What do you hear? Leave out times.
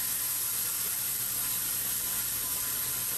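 Raw bacon strips hitting a hot skillet and sizzling.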